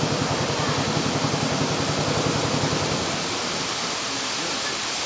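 A boat's motor running with a fast low throb, cutting out about three seconds in and leaving the steady rush of a waterfall.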